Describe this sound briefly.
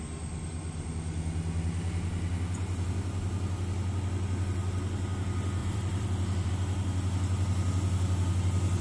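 WDP4D diesel locomotive (EMD two-stroke engine) approaching and passing at the head of a passenger train.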